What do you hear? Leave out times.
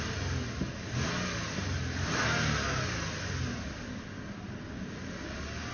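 Toyota Avalon's 3.5-litre V6 revved in park: a series of short blips rising and falling in pitch, settling back to idle between them.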